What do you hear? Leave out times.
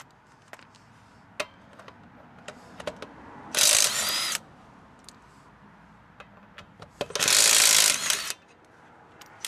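Craftsman impact gun spinning lug nuts off a car wheel.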